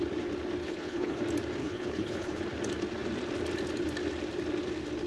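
Vitamix blender motor running steadily at low variable speed 3, a constant hum over a churning whoosh as it stirs hot soup while chunky ingredients are dropped in through the lid opening.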